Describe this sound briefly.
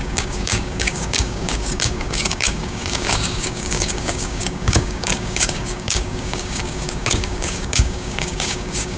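Donruss basketball trading cards being thumbed through and flicked off a stack one at a time by hand, an irregular run of sharp card-on-card clicks and snaps, with a faint steady hum underneath.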